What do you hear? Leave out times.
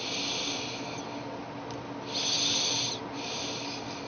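Four short, soft rasping rubs of fingertips twisting and working fine lead wire on a fly hook to break it off by friction, over a faint steady hum.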